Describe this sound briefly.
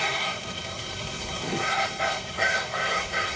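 Vehicle horns sounding over idling engines.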